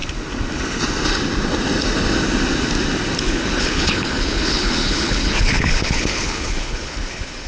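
Ocean surf washing and foaming around the angler's legs, with wind buffeting the microphone. About five and a half seconds in, a short cluster of knocks and bumps stands out over the wash.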